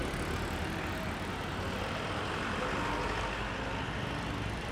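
Steady road traffic: cars, motorbikes and auto-rickshaws running along a busy city road.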